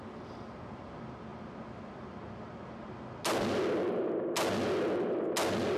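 Bear Creek Arsenal BC-15 AR-15 rifle firing .223 rounds in an indoor range, the shots ringing off the walls. The first shot comes about three seconds in, and the shots follow roughly a second apart, coming faster near the end.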